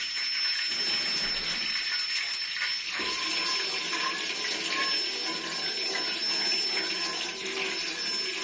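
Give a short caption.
Ghee heating in an aluminium karahi on a gas stove, giving a steady sizzling hiss.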